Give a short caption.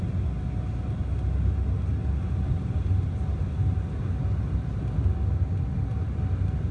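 Cabin noise inside an Embraer 190 jet airliner in flight: a steady low rumble of airflow and its turbofan engines, with a faint steady hum that wavers slightly in pitch.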